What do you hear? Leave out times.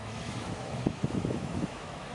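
Steady outdoor background of distant road traffic and wind on the microphone.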